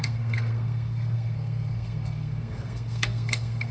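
A few light clicks and taps from hand-tool work on a brake caliper, two in the first second and three near the end, over a steady low hum.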